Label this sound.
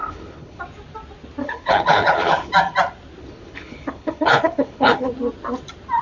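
poultry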